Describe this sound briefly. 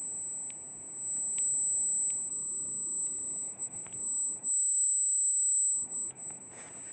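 A steady, very high-pitched pure tone played as a Rife healing frequency.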